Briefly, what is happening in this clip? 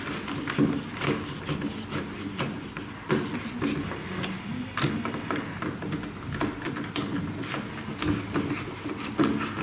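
Insulated screwdriver turning and seating screws in a dishwasher's mains terminal block, clamping down metal link bars: irregular small clicks and scrapes of metal on metal and plastic.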